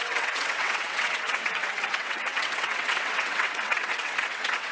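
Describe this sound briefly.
Large audience applauding, steady dense clapping that fills a big hall.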